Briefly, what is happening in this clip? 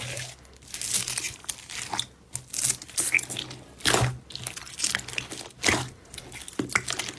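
Hands kneading and pulling apart fluffy slime, a dense run of soft crackling and tearing sounds.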